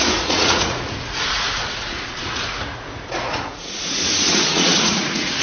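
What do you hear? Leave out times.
Hot Wheels die-cast cars racing down plastic track: a continuous rolling whir and rattle of small wheels.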